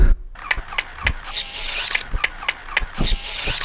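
A string of about a dozen sharp, irregularly spaced clicks, with two short passages of hiss, about one and a half seconds in and again past three seconds.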